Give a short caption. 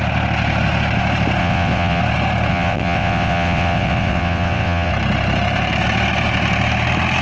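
Mahindra 265 DI tractor's three-cylinder diesel engine running steadily under load while pulling a cultivator through soil.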